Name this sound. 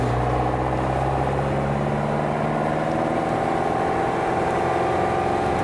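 car engine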